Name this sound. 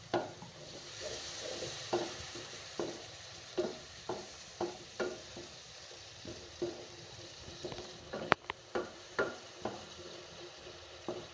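stirring pot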